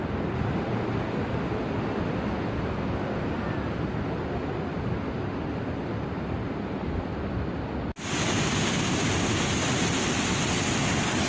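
Tall waterfall, a steady rush of water crashing onto rocks. About eight seconds in the sound cuts abruptly to surf washing over a sandy beach, louder and hissier.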